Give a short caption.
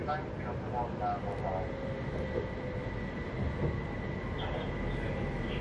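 Utsunomiya Light Rail HU300 tram running, heard from inside: a steady rumble of wheels on rail with a high whine and lower tones that slide up and down in pitch as the speed changes, and a few short knocks.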